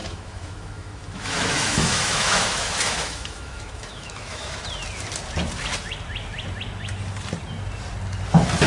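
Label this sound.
handling clatter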